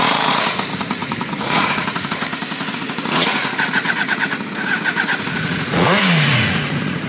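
A Honda CBR600 sport bike's inline-four and a 47cc two-stroke pocket bike idling side by side. About five and a half seconds in, one engine is revved sharply once, its pitch rising and then falling back to idle.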